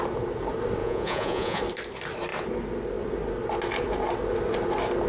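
Hands handling wires and connectors on a bench: scattered small clicks, with a longer rustle from about one to two seconds in, over a steady faint hum.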